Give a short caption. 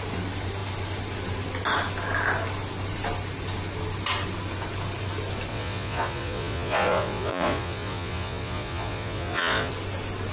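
A metal spoon stirring in a pan, clinking and scraping against it at irregular intervals, over a steady low sizzle of onions frying in oil.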